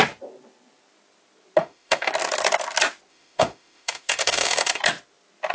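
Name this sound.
magnetic balls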